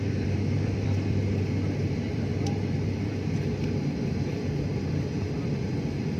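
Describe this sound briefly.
Airliner cabin noise at a window seat in flight: a steady rumble of engines and airflow.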